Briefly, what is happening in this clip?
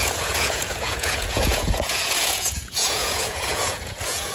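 Toy RC rock-crawler trucks driving over a dirt track: small electric motors and knobbly tyres on the soil.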